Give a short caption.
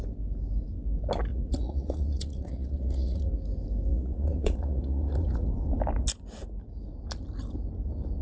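Close-miked chewing and sipping of noodle soup, with sharp clicks of a metal spoon and fork against the ceramic bowl now and then.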